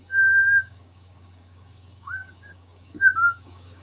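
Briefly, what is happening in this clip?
A person whistling a few short notes, mostly held on one pitch with a couple of quick slides, broken by two short noisy bursts, over a faint steady electrical hum.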